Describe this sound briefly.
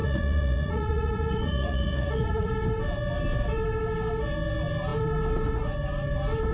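Several German two-tone emergency-vehicle sirens (Martinshorn) sound at once, each stepping back and forth between a high and a low note.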